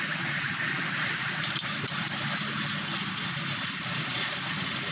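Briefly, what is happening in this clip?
Scattered metallic clinks and light rattles of hand tools working on the 8DC11 diesel engine during a tune-up, over a steady low hum.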